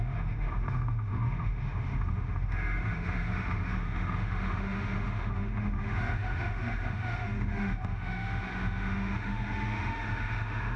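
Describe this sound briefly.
Group A rally car's engine heard from inside the cabin at racing pace, its pitch climbing and dropping back again and again, with road and drivetrain noise.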